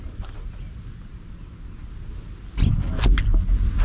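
A heavy boom like an explosion, which the listener takes for cannon being fired: a sudden loud rumble about three seconds in that lasts roughly a second.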